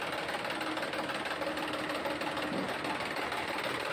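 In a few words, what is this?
diesel engine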